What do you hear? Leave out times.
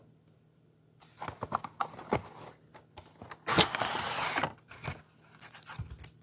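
Cardboard packaging being opened and a plastic-bagged figure pulled out of its box.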